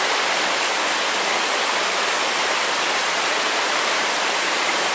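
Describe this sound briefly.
Shallow stream water running over a rock bed: a steady, even hiss that does not change.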